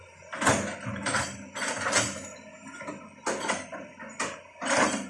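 Hitachi crawler excavator running while it clears brush, its steady engine hum broken by repeated bursts of creaking and cracking, a few each second, as its bucket pushes through branches and small trees.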